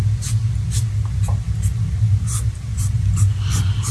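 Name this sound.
paintbrush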